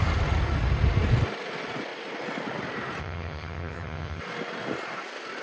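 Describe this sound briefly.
Distant yard truck's Cummins QSB6.7 six-cylinder diesel running steadily as the truck drives, with wind buffeting the microphone.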